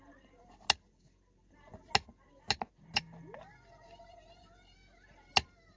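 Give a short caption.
Kitchen knife chopping cashews and almonds on a wooden chopping board.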